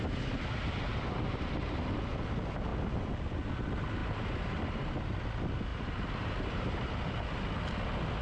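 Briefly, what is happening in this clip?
A jeep driving along a rough gravel mountain road: a steady rumble of engine and tyres on gravel.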